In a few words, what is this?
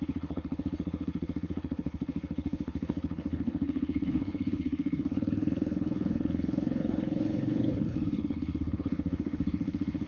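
motorcycle engine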